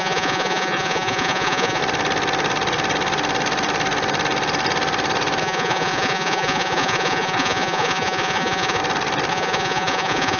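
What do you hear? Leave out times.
A steady, unchanging mechanical whir with a constant hum running through it.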